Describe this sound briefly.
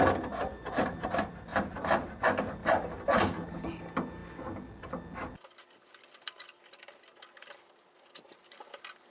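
Porsche steel throttle rod being pulled back and fed through the hangers in the floor tunnel: irregular scraping, rubbing and clicking of the rod against the tunnel and its brackets.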